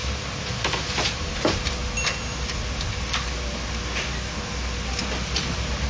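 Irregular small clicks and taps of a screwdriver working the screws of an HP LaserJet 1010 laser printer's plastic rear cover, over a steady low hum.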